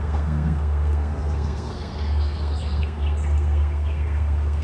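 Outdoor farm ambience: faint birdsong, a series of high notes stepping down in pitch, over a steady low rumble.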